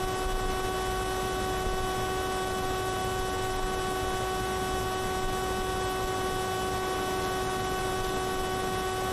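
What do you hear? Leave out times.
Steady, faint electrical hum made of several whining tones over a soft hiss: the background noise of the recording chain, with no speech.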